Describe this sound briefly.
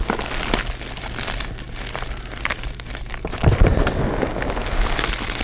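Gloved hands squeezing and crushing crumbly glittery gym chalk, a dense crunching and crackling.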